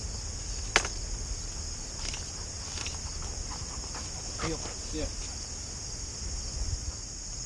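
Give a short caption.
Steady high-pitched insect chirring over a low rumble of wind on the microphone, broken by a few faint short clicks and rustles.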